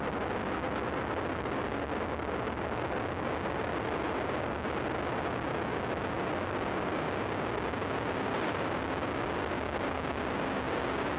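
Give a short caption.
Dirt late model race cars running on the track, heard as a steady, dense wash of engine noise through a poor microphone, with no single car standing out.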